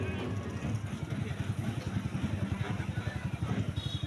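Diesel tractor engine running with a fast, even chugging beat.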